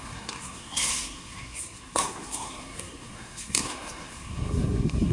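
Tennis balls struck by racquets in a baseline practice rally, a sharp pock about every second and a half, some strikes with a short ringing ping of the strings. A loud low rumble sets in about three-quarters of the way through.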